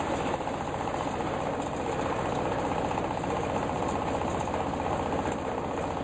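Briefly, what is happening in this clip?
Single-cylinder stationary diesel engine running steadily, driving a coconut husk decorticator, with an even mechanical clatter.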